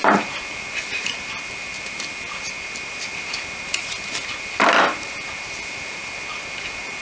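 Handling noise from small parts and tools on a workbench: two short knocks, one just after the start and one about five seconds in, with faint clicks between them, over a faint steady high whine.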